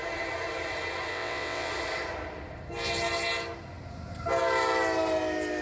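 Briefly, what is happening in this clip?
Norfolk Southern freight locomotive's air horn sounding as the train comes by.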